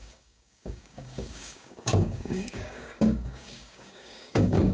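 Wooden cabinet doors knocking shut: several sharp knocks, the first about two seconds in and the last two close together near the end.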